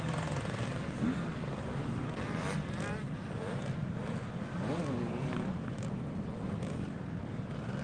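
Motocross bike engines revving up and falling back over and over as the bikes are ridden round a dirt track.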